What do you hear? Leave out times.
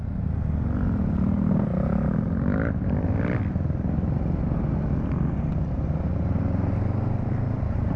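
Motorcycle engine running under way, its pitch rising and falling with the throttle over a steady rush of riding noise.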